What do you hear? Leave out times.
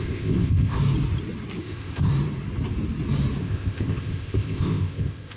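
Railroad caboose rolling slowly past close by: a steady low rumble of steel wheels on the rails.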